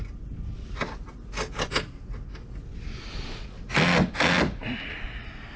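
19.2-volt cordless drill tightening the fastener on a rod holder base: a few light clicks, then two short loud bursts from the drill about three and a half seconds in, followed by a fainter steady whine.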